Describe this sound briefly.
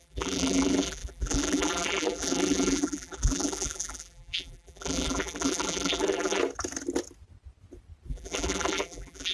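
Java sparrows bathing in covered plastic bird baths.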